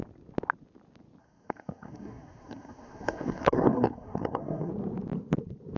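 Muffled underwater gurgling and sloshing of lake water around a submerged camera, with scattered sharp clicks and knocks. It grows louder about halfway through.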